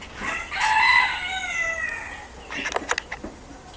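A rooster crowing once: one long call that falls slightly in pitch toward its end. About three seconds in comes a single sharp click.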